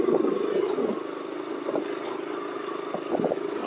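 KTM sport bike's single-cylinder engine running steadily at a low cruising speed, with scattered knocks and rattles from riding over a rough, broken dirt road.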